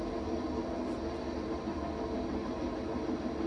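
Train running past with a steady, even running noise that stays level throughout.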